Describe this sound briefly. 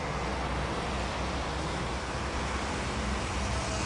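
City street traffic: a diesel coach and other vehicles driving past.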